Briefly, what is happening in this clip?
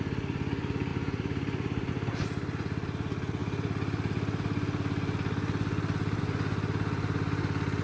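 Engine of a two-wheel walking tractor (power tiller) running steadily while it tills a flooded paddy field.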